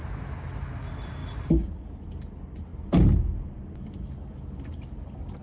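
Steady traffic hum, a short thump about two seconds in, then a loud, heavy thunk of a car body panel being slammed shut a little after three seconds.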